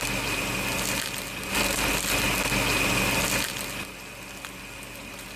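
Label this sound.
fried food crust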